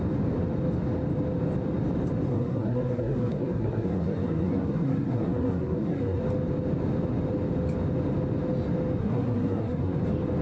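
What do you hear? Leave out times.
Steady in-flight cabin noise of an Airbus A320neo heard from a window seat: a constant rush of airflow and rumble from its CFM LEAP-1A engines, with one steady hum held above it.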